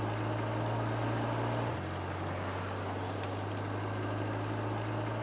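Passenger minibus engine running with a steady low hum, heard from inside the cabin; the engine note steps down slightly about two seconds in.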